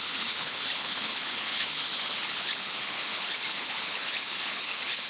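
Chorus of singing insects: a steady high-pitched drone that holds at one level throughout, stopping abruptly near the end.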